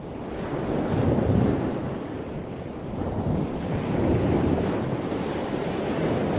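Ocean waves: a steady rush of surf that fades in and swells and eases twice.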